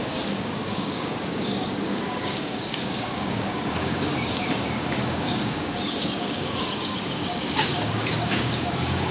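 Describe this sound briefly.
Outdoor ambience of birds chirping in short, high, repeated calls.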